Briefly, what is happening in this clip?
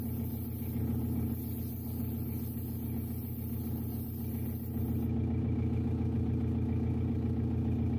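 Airbrush spraying paint in repeated hissing bursts, about five.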